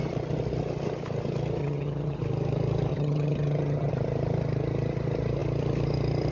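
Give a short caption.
Motorcycle engine running at a steady speed while riding along a rough dirt track, with wind noise on the microphone.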